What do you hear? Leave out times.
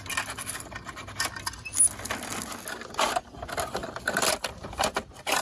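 Plastic clicking and clattering of a toy MAN garbage truck's bin-lift mechanism being worked by hand.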